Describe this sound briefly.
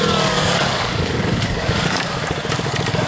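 Sport motorcycle engines running and revving as the bikes ride past, the engine note rising and falling.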